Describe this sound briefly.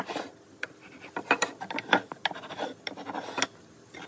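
Pine boards being handled on a wooden worktable: irregular clacks and knocks of wood on wood, with short scrapes as pieces slide and are set down.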